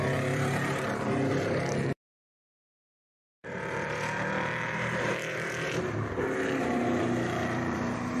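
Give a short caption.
Race cars' engines running on the circuit, several at once, their pitch rising and falling as they accelerate, shift and pass.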